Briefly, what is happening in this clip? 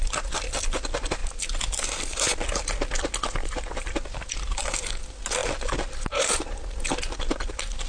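Close-miked crunching and chewing of a cream puff with a crisp, crumbly crust: many irregular sharp crackles as it is bitten and chewed.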